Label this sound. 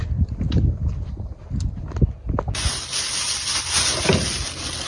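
dog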